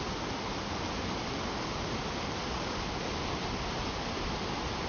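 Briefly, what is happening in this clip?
Water pouring over a low concrete weir: a steady rush of whitewater, with wind buffeting the microphone.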